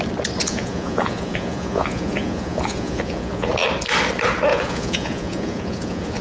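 A person sipping soda through a straw from a paper cup: soft sucking and swallowing with scattered small mouth clicks, the loudest few about four seconds in.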